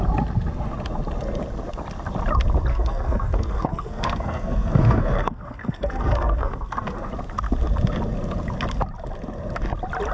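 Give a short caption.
Muffled underwater water noise: a low, uneven rumbling and gurgling of moving water, heard through a GoPro's waterproof housing while it is submerged.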